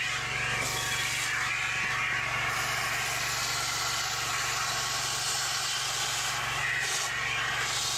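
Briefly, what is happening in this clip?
Industrial gutter vacuum running steadily and drawing air through its corrugated hose. The rush of air at the nozzle swells and eases a few times as the nozzle is worked into gaps.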